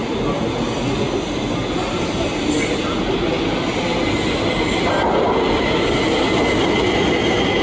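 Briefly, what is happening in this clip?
Stockholm metro train arriving through the tunnel and braking into the station, growing louder as it nears.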